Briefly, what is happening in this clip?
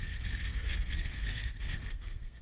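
Wind rumbling on a bicycle-mounted action camera's microphone while riding.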